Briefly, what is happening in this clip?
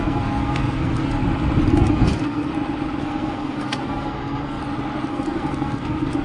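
Boat motor running steadily, with a few knocks over it.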